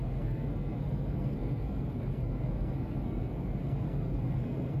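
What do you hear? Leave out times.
Airplane cabin noise in flight: the engines and airflow make a loud, steady, deep rumble and rush, heard from inside the cabin.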